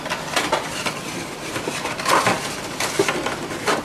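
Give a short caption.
Cardstock gift box being folded and handled by hand: irregular rustling and crinkling of the paper with scattered sharp clicks and creases.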